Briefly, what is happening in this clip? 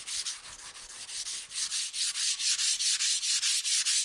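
Hand sanding of guide-coated primer on a car fender with sandpaper.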